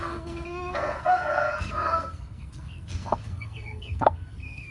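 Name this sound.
chicken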